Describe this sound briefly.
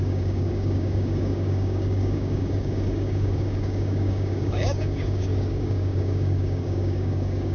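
Cabin drone of an off-road vehicle on the move: a steady low engine and road rumble.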